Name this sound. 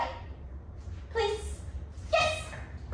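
dog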